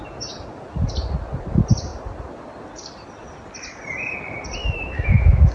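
Songbirds calling: short high chirps repeating about twice a second, with a lower warbling phrase about four seconds in. Low thumps about a second in and again near the end are the loudest sounds.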